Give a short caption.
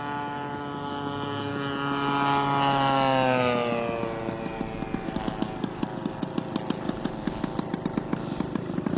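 Engine of a large-scale RC warbird making low passes.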